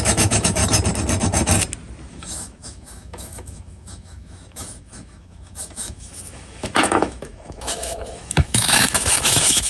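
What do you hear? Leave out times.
Hand file rasping rapidly back and forth in the exhaust port of a two-stroke engine cylinder, filing down a rough spot inside the port.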